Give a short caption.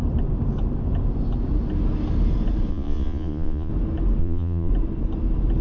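Car driving along a paved road, heard from inside the cabin: steady engine and tyre rumble.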